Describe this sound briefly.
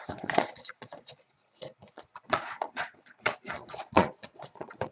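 Foil-wrapped trading card packs and a cardboard hobby box being handled: irregular crinkling and rustling with scattered sharp taps and light knocks as the packs are pulled out and stacked.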